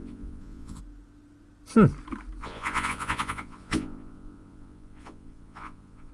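Typing on a computer keyboard: scattered single key presses, with a quick run of keystrokes about two and a half seconds in. A brief vocal murmur about two seconds in.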